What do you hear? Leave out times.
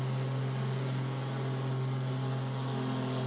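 Diesel pickup dragging a pulling sled at full throttle.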